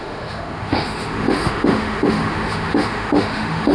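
Marker pen writing on a whiteboard: a series of short strokes and taps, roughly one every half second, starting about a second in.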